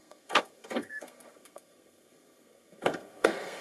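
Two sharp clunks from a car's door locks as it is unlocked, about half a second apart. About three seconds in, the driver's door latch clicks and the door swings open.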